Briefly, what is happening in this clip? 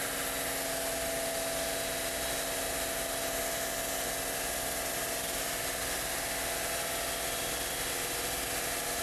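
Park Voyager CNC bridge saw's water-cooled blade cutting lengthwise through a stone slab: a steady whine over a grinding hiss.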